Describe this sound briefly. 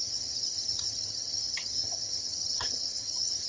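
Steady chorus of insects, a faint high pulsing trill.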